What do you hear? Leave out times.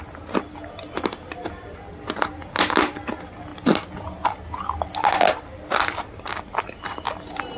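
Close-miked chewing of hard, dry chalky bars.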